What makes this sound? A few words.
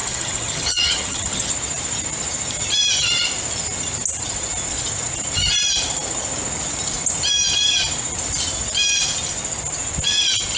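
bird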